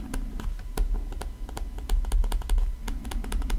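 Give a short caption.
A stylus pen clicking and tapping on a tablet screen while writing by hand.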